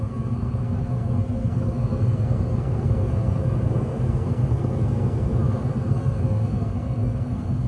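Gas furnace running: the steady hum of its draft inducer motor and burners, with no break or change.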